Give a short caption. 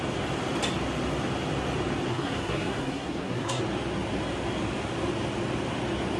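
Rotational moulding rig for a plastic water tank: a steady rushing noise from the gas burner flames under the turning steel mould, with the rumble of the rotating frame.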